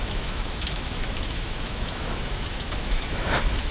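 Computer keyboard typing: a run of quick, faint keystrokes in uneven bursts.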